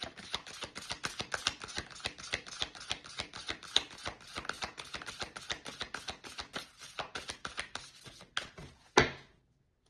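A deck of reading cards being shuffled by hand: a fast, dense run of light card slaps and clicks for about nine seconds. Shortly after the shuffling stops there is one sharp knock.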